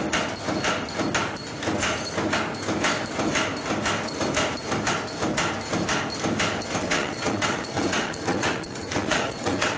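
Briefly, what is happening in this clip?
SUMAN wire straightening and cutting machine running, a steady fast clatter of even, repeated clacks as the wire is fed, straightened and cut into short lengths.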